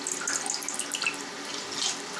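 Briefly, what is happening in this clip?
A plastic spoon scoops wet Imeretian cheese curd out of whey in a stainless-steel pan and drops it into a plastic cheese mould, with whey dripping and splashing and light clicks and knocks from the spoon.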